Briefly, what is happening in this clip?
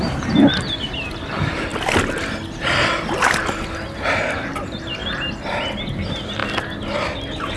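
River water splashing and dripping as a large mirror carp is lifted out of the water by a wading angler.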